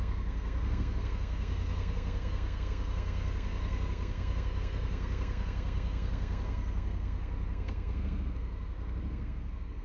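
2020 Honda Africa Twin CRF1100L's parallel-twin engine running steadily at low revs while the bike rolls at walking pace, with a single short click about seven and a half seconds in. The sound fades out near the end.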